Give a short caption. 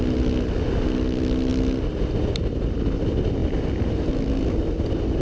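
Dirt-bike engine running hard under acceleration, its pitch climbing and breaking off several times as it shifts gears. Heavy wind rumble on the helmet-mounted microphone.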